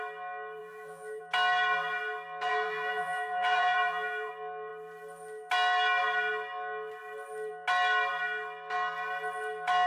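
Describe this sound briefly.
Bronze church bell swinging full circle on its original wooden yoke.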